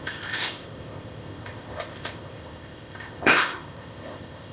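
Small clicks and taps of a screwdriver and a rifle being handled, with one sharper clack about three seconds in, as the screwdriver is fitted to the rifle's stock screw.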